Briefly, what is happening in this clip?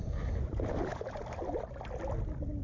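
Heavy low rumble of wind and water noise on a camera microphone held just above the water surface.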